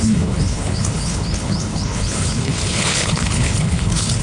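Outdoor ambience with a steady low rumble. Between a half and one and a half seconds in comes a quick run of about six high, descending chirps from a small animal, and a short rustling swell follows about three seconds in.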